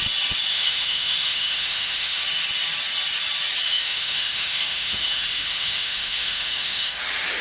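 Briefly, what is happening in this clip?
Machine running with a steady, rapid mechanical clatter and whine.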